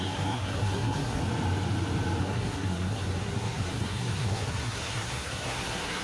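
Fountain jets splashing into a stone basin, a steady rush of falling water, over a low rumble of traffic on the elevated expressway overhead that eases off about four and a half seconds in.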